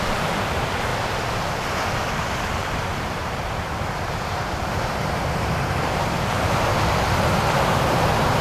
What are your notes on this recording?
waves pulsing at the rocky beach of Porto da Cruz.